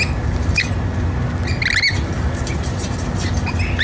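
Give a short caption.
Rainbow lorikeets giving short, scattered chirps and screeches while feeding.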